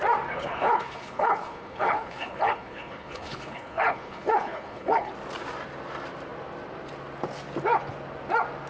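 A dog barking repeatedly, about two barks a second, with a pause of about three seconds before two more barks near the end.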